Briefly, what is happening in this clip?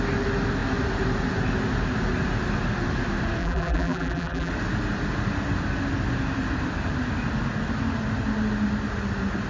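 Rubber-tyred CAF NS-07 metro train running through a tunnel, heard from the driver's cab.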